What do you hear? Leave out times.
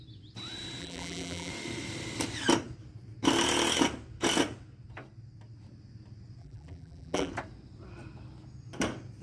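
Power drill driving screws through ribbed metal roof panels.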